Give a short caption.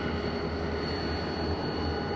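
Pair of EMD geep diesel locomotives running with a low, steady rumble while slowly shoving covered hopper cars, with steel wheels squealing a steady high-pitched squeal as the cars round the curved track.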